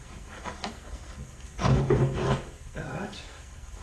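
A man's short strained voice about two seconds in, then a briefer one about a second later, as he pushes a heavy stone slab on steel-pipe rollers. Faint knocks and rubbing of the stone and rollers come between.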